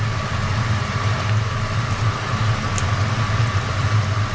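Steady low hum with an even hiss over it, the kitchen's running background under a simmering pan of pasta sauce. A few light clicks of metal tongs against the frying pan come just after the start.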